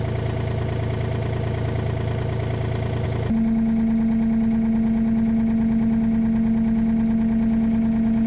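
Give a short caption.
Komatsu PC35MR-2 mini excavator's three-cylinder diesel engine idling steadily.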